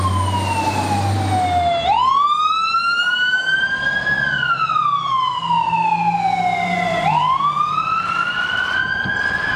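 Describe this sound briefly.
Fire apparatus pulling out with their engines running, and emergency sirens wailing over them: each wail shoots up in pitch and slides slowly back down.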